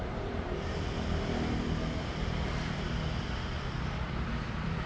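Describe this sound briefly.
Steady outdoor street ambience, a continuous low traffic rumble.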